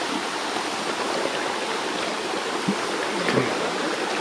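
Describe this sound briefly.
Shallow rocky mountain stream rushing steadily over stones, with a few faint splashes and knocks from footsteps wading in the water.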